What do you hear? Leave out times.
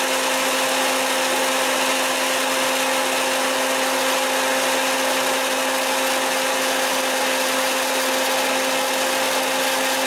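Hot-air popcorn maker running loud: a steady electric fan-motor hum under a rush of hot air as the kernels swirl in the chamber. No kernels are popping yet.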